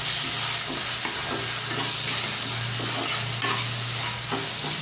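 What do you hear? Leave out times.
A spatula stirring and scraping thick spiced onion-tomato masala as it fries in a non-stick kadhai, with a light sizzle of oil.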